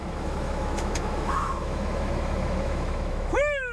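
Volvo semi truck's diesel engine idling with a steady loud rumble and hiss, just brought to life after a cold-weather boost start from a pickup's battery. Two light clicks come about a second in, and a man's "woo!" near the end.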